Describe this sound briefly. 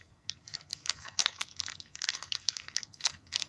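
Foil wrapper of a Pokémon booster pack crinkling and tearing as it is wrestled open by hand, a stubborn pack that won't tear easily.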